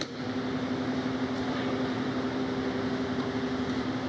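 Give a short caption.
A steady machine hum, even and unchanging, with a few short sharp metal clinks as engine parts are set onto an aluminium crankcase.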